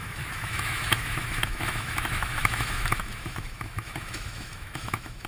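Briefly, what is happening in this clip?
Skis hissing and scraping over packed snow on a downhill run.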